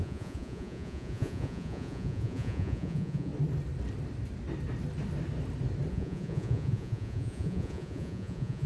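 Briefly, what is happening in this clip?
Interior running noise of a Taiwan Railways EMU900 electric multiple unit in motion.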